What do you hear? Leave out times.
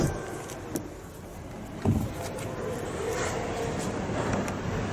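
Knocks and clicks of a car's folding third-row seat being handled.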